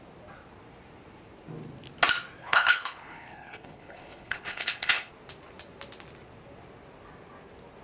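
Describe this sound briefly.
Restored M16-style rifle firing.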